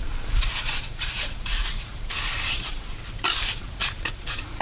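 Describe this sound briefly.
Trowel spreading and scraping wet cement-sand mortar over a concrete footing: a run of rasping strokes.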